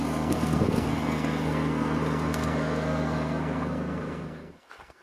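Compact tractor's engine running steadily at a constant speed, fading out about four seconds in.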